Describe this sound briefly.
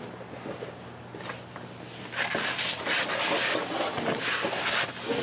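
Handling noise from a person moving under a tractor: rustling and scuffing.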